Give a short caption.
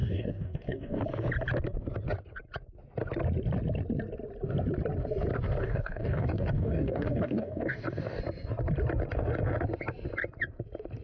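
Underwater sound of a scuba diver breathing through a regulator.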